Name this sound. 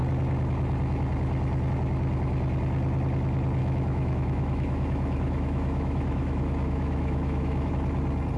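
car engine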